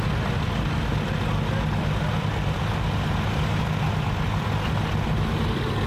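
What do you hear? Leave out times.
Many vintage Volvo BM and Bolinder-Munktell tractor engines idling together in a line, a steady low engine sound with no change in pitch.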